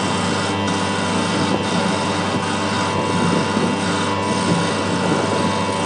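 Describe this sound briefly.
Wood lathe turning a wooden vase blank while a hand-held turning tool scrapes and cuts the spinning wood, a steady rasping with many quick ticks.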